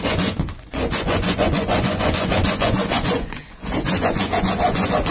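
Hand saw cutting an opening in the ceiling from the attic above, with fast, even back-and-forth strokes. The sawing pauses briefly twice, about half a second in and about three and a half seconds in.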